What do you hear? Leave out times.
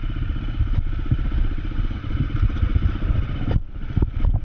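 An enduro motorcycle engine running as the bike is ridden over a rough dirt and rock trail, its revs rising and falling with the throttle. Sharp knocks and clatter come from the bike jolting over the ground.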